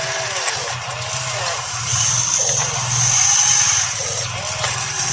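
Small electric motors and gears of an RC excavator whirring in short spells as the boom and bucket move, the pitch rising and falling with each movement over a low buzzing hum.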